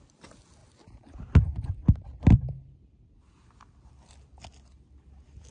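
Handling noise of a phone camera being picked up and set back down on dry leaves and dirt: rustling and scraping, then three sharp thumps right on the microphone about one and a half seconds in. Faint crunches of dry leaves follow near the end.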